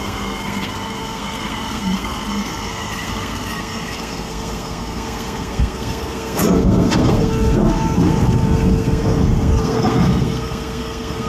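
Electric hydraulic straw-bagging baler running with a steady hum. About six and a half seconds in, a louder stretch of knocking and rustling lasts about three seconds while the machine's tone strengthens, as a compressed straw bale is pushed out into the bag.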